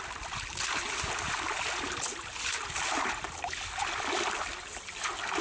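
Water sloshing and splashing in irregular bursts as a man wades and hauls a fishing net through muddy pond water, over a low wind rumble on the microphone.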